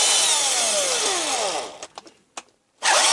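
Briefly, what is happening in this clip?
Cordless drill, its chuck gripping the shaft of a Dremel 3000 rotary tool and turning its motor, run in about eight short bursts.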